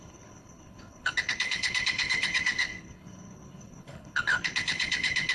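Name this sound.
cockatiel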